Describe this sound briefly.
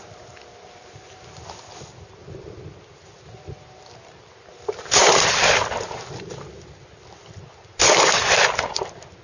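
A Sig P228 9mm pistol fired in slow, deliberate single shots.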